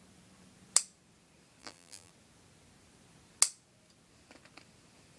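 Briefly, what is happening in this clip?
Scissors snipping clay.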